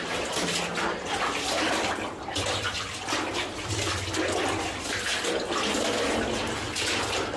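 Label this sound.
wading water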